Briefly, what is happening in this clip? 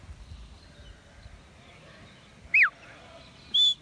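Sheep bleating in a flock, with three loud, sharp whistles: two falling from high to low and one short level note between them. The whistles are a handler's commands to a working sheepdog.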